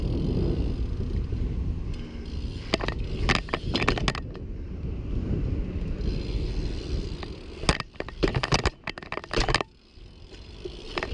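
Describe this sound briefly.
BMX bike rolling over brick paving: a steady low rumble of tyres and rushing air, broken by sharp knocks and clatters of hops and landings.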